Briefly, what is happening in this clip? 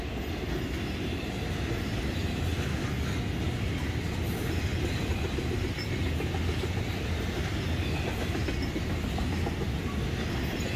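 Intermodal freight train cars, double-stack container well cars and trailer flatcars, rolling past close by with a steady rumble and clatter of steel wheels on the rails.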